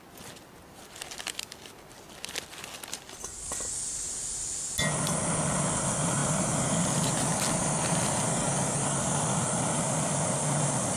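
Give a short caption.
Backpacking gas stove on a Primus canister being set going: a few handling clicks.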